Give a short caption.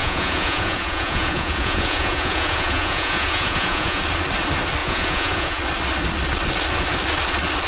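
Pyrotechnic cake sparkler candle burning: a steady fizzing hiss full of fast, fine crackles that never lets up.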